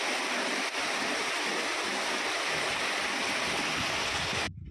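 Water gushing in a steady rush, as from horizontal bores drilled into a well's wall, cutting off suddenly near the end.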